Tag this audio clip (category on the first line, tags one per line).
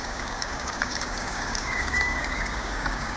Soundscapes > Nature
artistic-intervention
Dendrophone
raspberry-pi
weather-data
modified-soundscape
soundscape
phenological-recording
sound-installation
natural-soundscape